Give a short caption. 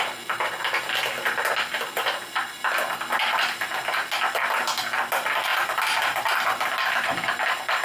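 Metal spoon stirring iced dalgona coffee in a glass mug: quick, irregular clinks of the spoon against the glass and ice cubes over a soft wet swishing of the whipped foam and milk.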